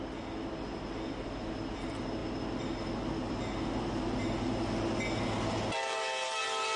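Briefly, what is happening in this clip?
CSX diesel freight train approaching and passing.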